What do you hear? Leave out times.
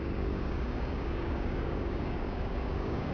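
Yamaha Grand Filano Hybrid scooter cruising at about 50 km/h: a steady low rumble of wind and road noise, with a faint hum from its 125 cc single-cylinder engine.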